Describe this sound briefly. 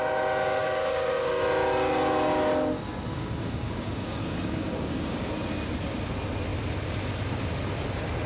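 Freight locomotive air horn sounding three blasts for a grade crossing.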